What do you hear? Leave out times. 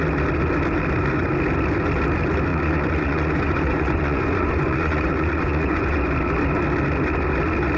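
Steady, loud rush of wind and road noise on the microphone of an action camera riding on a road bike at about 20 to 30 km/h.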